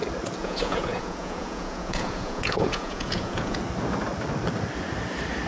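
Laptop keyboard keystrokes: a handful of irregular, sharp clicks, with a cluster in the middle and one more just before the end.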